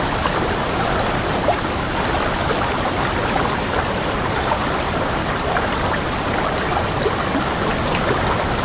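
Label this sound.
river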